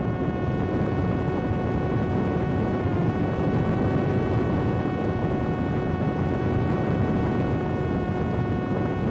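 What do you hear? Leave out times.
Parrot Disco fixed-wing drone in flight, heard on board: its electric motor and propeller give a steady whine that holds one pitch, over a loud rush of wind.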